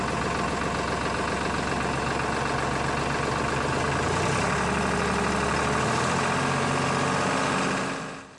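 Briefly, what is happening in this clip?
Tractor engine running steadily at an even pace.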